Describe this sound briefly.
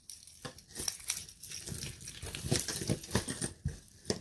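Tangled costume jewelry being pulled apart and handled: metal chains, beads and pendants clinking and rattling together in quick clicks and rustles.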